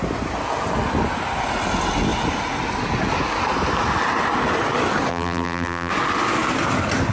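Wind buffeting the phone's microphone: a rough, uneven rumble with a steady hiss over it.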